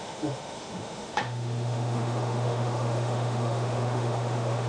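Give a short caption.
Shower running.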